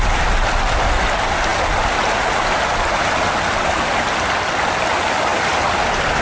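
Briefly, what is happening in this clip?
Small forest stream running over rocks into a lake: a steady rushing babble.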